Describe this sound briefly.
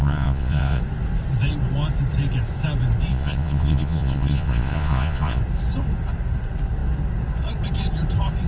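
Steady low road and engine rumble heard from inside a car cruising on a freeway, with indistinct talking under it.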